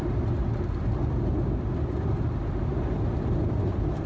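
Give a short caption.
A car driving along a dirt road: a steady low rumble of the engine and the tyres on the unpaved surface.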